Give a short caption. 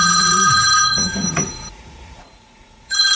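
Smartphone ringing with an incoming call.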